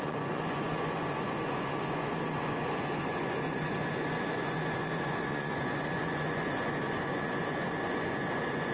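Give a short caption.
Steady hum and hiss of a stationary electric train's auxiliary equipment, with a constant high-pitched whine and a low drone that do not change.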